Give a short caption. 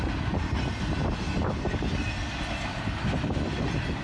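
Intermodal freight train of double-stack containers and trailers on flatcars rolling past.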